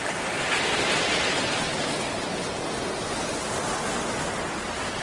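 Ocean surf: a steady rush of waves washing.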